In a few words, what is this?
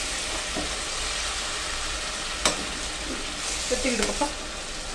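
stirring pot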